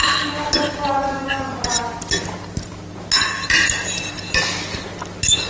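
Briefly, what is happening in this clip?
Metal forks clinking and scraping on plates as people eat: many small irregular clicks.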